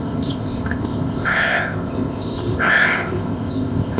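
A bird calls twice, each call loud and about half a second long, the two about a second and a half apart. Faint high chirps of smaller birds sound in between.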